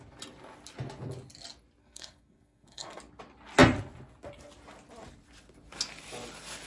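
Close-miked chewing and eating noises from someone working through White Castle sliders, with small clicks and smacks, one loud knock about three and a half seconds in, and a short rustle near the end.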